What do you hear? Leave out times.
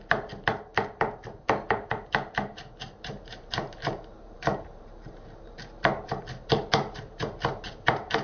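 Ulu knife rocking through walnuts in a hollowed chopping bowl.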